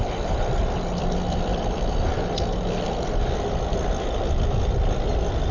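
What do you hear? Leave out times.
Steady wind rush on the microphone and tyre noise from a road bike being ridden along a paved street.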